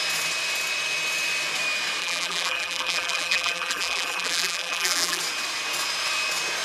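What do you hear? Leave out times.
Electric hand mixer running steadily with a high motor whine, its twin wire beaters whipping cold evaporated milk.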